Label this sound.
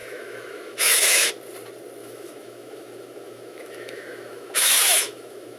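air blast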